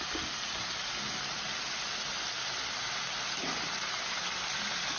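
Chopped spinach and dill sizzling in a nonstick pan on the stove: a steady, even hiss, with a single light knock about three and a half seconds in.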